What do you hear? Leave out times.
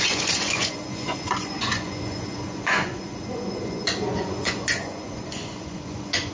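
Kitchen handling sounds: scattered clinks and knocks of a spoon and ceramic bowl on a cutting board.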